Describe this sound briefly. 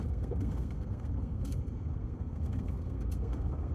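Pickup truck driving on a gravel dirt road, heard from inside the cab.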